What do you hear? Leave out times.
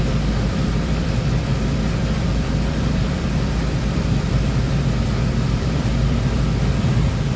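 Vehicle driving along a road: steady engine and road rumble with a low hum.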